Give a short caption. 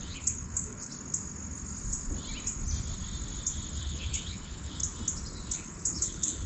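Small songbirds chirping over and over in short, quick high notes.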